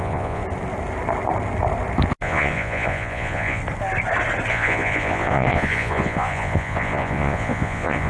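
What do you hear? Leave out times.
A horse feeding from a plastic bucket: irregular knocks and clicks as its muzzle works in the bucket, over a low rumble.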